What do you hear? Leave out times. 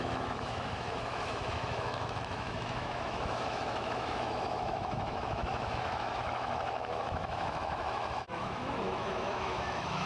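A helicopter flying low past, its engine and rotor running steadily.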